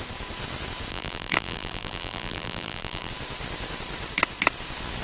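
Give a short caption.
Computer mouse button clicking.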